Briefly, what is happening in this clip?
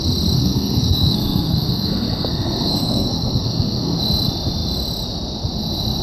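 Steady high-pitched chorus of crickets trilling.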